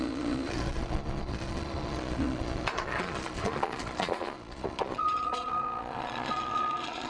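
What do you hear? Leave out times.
Compact track loader's diesel engine running steadily, with a few knocks as a cant hook works a big log.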